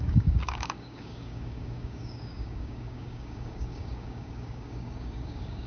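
Outdoor background: a steady low rumble with faint, sparse bird chirps. A short burst of noise, with low knocks just before it, comes near the start.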